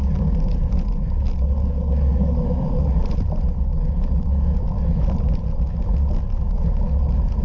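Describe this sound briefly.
Bicycle being ridden off-road: a steady low wind rumble on the microphone, with frequent small clicks and rattles from the bike over rough ground.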